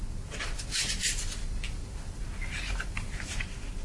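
Room tone with a steady low hum and a few small clicks and rustles, grouped about a second in and again around three seconds in.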